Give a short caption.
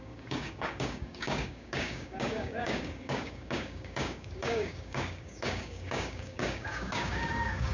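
A blade chopping at the stalk of a coconut bunch at the top of a coconut palm.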